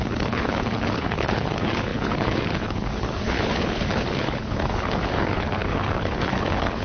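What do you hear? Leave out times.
A drone's propellers and motors whir steadily in flight, heard from the camera mounted on it, with a constant low hum under a rushing hiss of prop wash and wind on the microphone.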